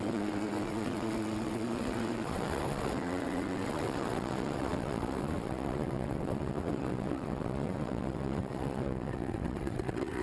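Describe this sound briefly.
Dirt bike engine running hard through a hare scramble course, its pitch rising and falling with throttle and gear changes.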